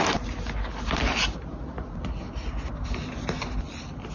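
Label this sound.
stickers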